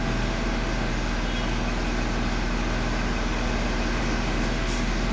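Drain pump of an LG Direct Drive front-loading washer-dryer running with a steady hum as it pumps the water out of the drum.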